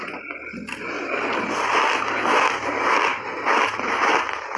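Close-miked chewing of crunchy refrozen purple block ice: quieter at first, then about five loud crunches roughly every half second from about two seconds in.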